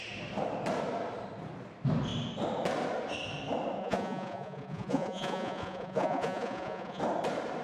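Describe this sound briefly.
Racketball rally on a squash court.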